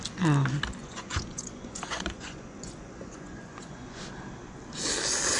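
Instant cup noodles being slurped off chopsticks for about a second and a half near the end. Before that, small clicks and mouth noises of eating.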